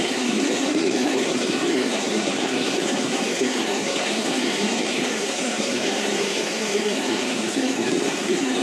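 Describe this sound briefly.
Steady outdoor background hiss.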